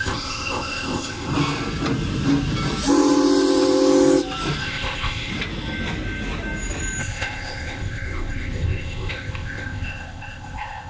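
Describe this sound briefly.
Amusement-park steam locomotive passing close by with a steady rumble and hiss.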